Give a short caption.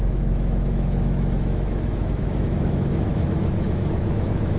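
Peterbilt semi truck's diesel engine running steadily on the road, heard from inside the cab with road noise.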